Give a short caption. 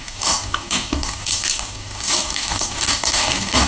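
Clear, glossy slime squished and pressed by hand in a bowl: a steady run of small wet, sticky clicks and pops.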